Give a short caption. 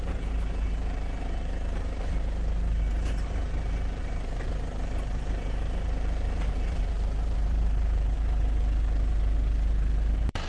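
Hyundai County minibus's 3.9-litre four-cylinder common-rail diesel idling steadily.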